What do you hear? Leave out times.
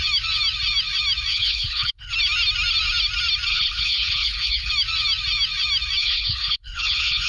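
A flock of gulls calling over one another in a dense, unbroken chorus of short harsh calls, over a low rumble.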